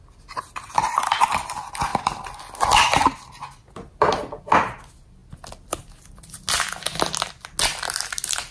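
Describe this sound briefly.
Thin plastic wrapping crinkling and tearing as it is peeled off a piece of soft yellow foam clay. It comes in two long runs of crackling with a few sharp snaps.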